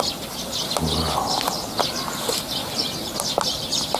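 Small birds chirping, with a few sharp clicks scattered through, mostly in the second half.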